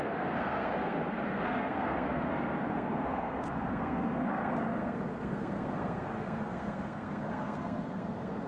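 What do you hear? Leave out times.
Two IAE V2500 turbofan engines of an Airbus A320 at takeoff power during the takeoff roll.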